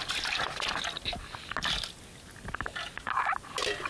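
A metal lid scraping and clicking against a pot's rim as liquid is drained off through the gap into a plastic basin, then the lid set down on the ground with a few sharp clicks and scrapes.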